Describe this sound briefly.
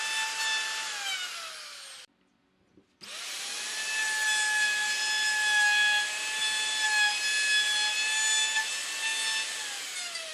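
A DCA electric plunge router running at full speed and cutting into a wooden frame: a loud, high steady whine that dips slightly in pitch as the bit bites.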